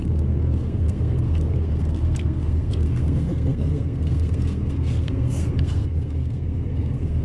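A nearby engine running steadily, a loud low rumble, with small clicks and rustles on top.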